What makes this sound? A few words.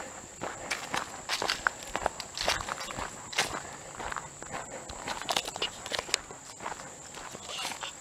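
footsteps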